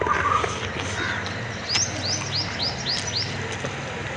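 A bird calling: a quick run of about six high, downward-sweeping chirps lasting about a second and a half, starting about two seconds in.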